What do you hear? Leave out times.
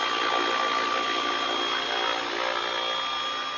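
ALIGN T-REX 550X electric RC helicopter in flight: a steady high whine from its motor and rotors.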